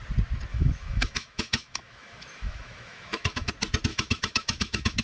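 A small hammer driving a steel roll pin into a woodworker's vise: a few handling knocks, a short run of four taps, then after a pause a fast, even run of light taps, about nine a second, through the end.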